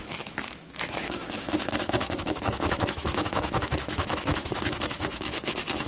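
A swab wet with cleaning fluid scrubbing over a printed circuit board in rapid scratchy back-and-forth strokes, cleaning flux residue off freshly soldered joints. It starts about half a second in and keeps going until near the end.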